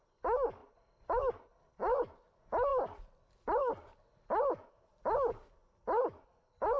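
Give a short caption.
Blood-trailing hound baying at a wounded buck held at bay, heard at very close range.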